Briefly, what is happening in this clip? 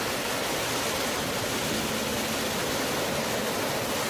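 Ocean surf washing over rock ledges and breaking on offshore rocks: a steady, unbroken rush of waves.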